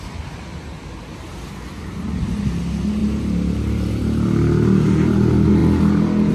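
A motor vehicle passing close by. Its engine rumble builds from about a third of the way in, is loudest near the end, then starts to fade.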